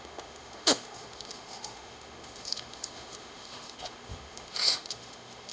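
Close-up eating sounds: wet chewing and mouth clicks while eating with the fingers, with one sharp click about a second in and a short hissy smack near the five-second mark.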